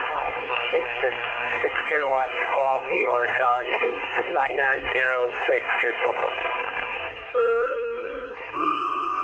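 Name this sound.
radio receiver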